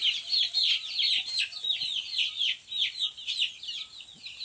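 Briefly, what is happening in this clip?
A flock of young chicks peeping continuously behind a wire coop door.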